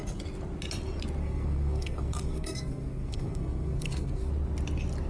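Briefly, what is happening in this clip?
Metal spoons and forks clinking and scraping on ceramic plates, a dozen or so irregular clicks, with chewing close to the microphones, over a steady low hum.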